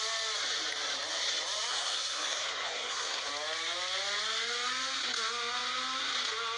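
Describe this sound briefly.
Rally car engine revving hard as the car accelerates away.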